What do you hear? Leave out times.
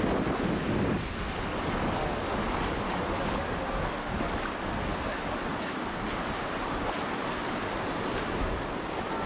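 Steady rush of surf breaking on the shore, mixed with wind buffeting the microphone, and faint chatter from a crowded beach.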